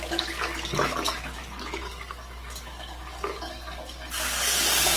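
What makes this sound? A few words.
water tap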